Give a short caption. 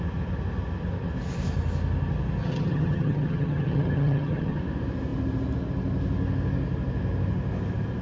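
Sonny's tunnel car wash equipment running, heard muffled from inside a car's closed cabin as a steady low rumble with a few faint knocks.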